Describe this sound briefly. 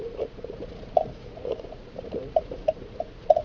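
Rustling and soft irregular knocks of people moving through tall grass with their gear, with two sharper clicks of handled equipment.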